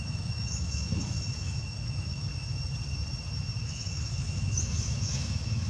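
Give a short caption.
Insects in woodland.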